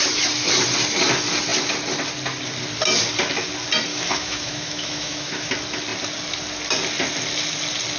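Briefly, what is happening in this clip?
Chicken curry masala sizzling and frying in a metal kadhai as it is stirred with a steel spatula. A few sharp scrapes of the spatula against the pan stand out.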